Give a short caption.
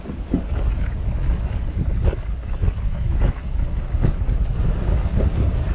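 Wind buffeting the camera microphone on a fast mountain-bike descent of a dirt trail, a heavy low rumble, with the bike's tyres and frame clattering over bumps.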